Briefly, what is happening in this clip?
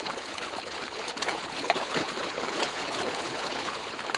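A packed shoal of fish thrashing at the surface of shallow river water in a feeding frenzy: a constant churn of many small splashes and slaps.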